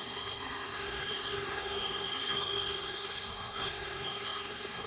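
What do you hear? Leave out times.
A homemade CNC router's spindle motor runs as it cuts a sheet of board: a steady, high machine whine.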